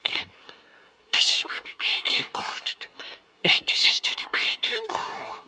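A person whispering unintelligibly in two short stretches with a pause between.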